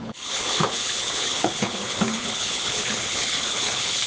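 Kitchen tap running into a steel pot of cut quince pieces while hands rub and rinse them, with a few light knocks of fruit against the pot in the first two seconds.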